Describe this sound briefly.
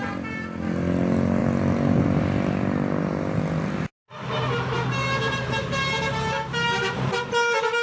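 Bus 'telolet' multi-tone horns playing quick, changing jingles of short notes in two long stretches.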